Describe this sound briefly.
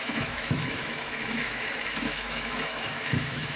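Battery-powered Mattel TrackMaster toy engines running around a plastic track: a steady motor whir and rattle, with irregular soft knocks.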